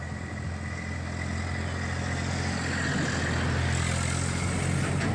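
Motor vehicle engine running nearby, a steady low drone that grows louder over the first three or four seconds.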